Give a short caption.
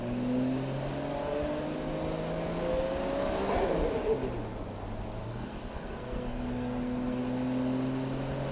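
Toyota Chaser Tourer V's turbocharged 1JZ inline-six accelerating hard.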